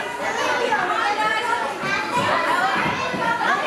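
A crowd of people chattering, many overlapping voices with children's high voices among them, steady throughout with no one speaker standing out.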